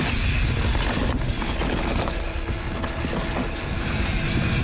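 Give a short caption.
Continuous rumble of a mountain bike ridden fast along a trail, wind buffeting the microphone over the noise of tyres on dirt, with a few sharp knocks and rattles from the bike.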